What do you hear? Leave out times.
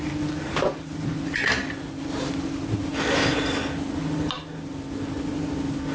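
Hands working a hand plane's broken tote during a glue repair: a few sharp clicks and taps of hard parts.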